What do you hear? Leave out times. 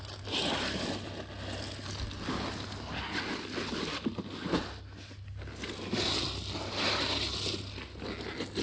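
Irregular rustling and scraping with scattered knocks as a large lingcod is handled and packed into an insulated ice bag, over a steady low hum.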